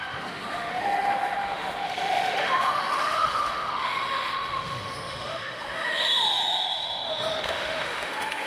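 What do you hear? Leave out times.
Handball bouncing on a wooden indoor court during play, with voices of players and spectators throughout, echoing in the hall.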